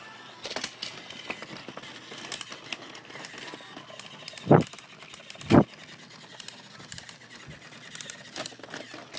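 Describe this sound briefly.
Plastic toy trains and track being handled: scattered clicks and knocks.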